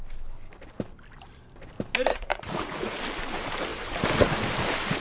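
A steady rushing hiss sets in about halfway through, then a person on a wakeboard plunges into a swimming pool with a splash near the end, the water churning after.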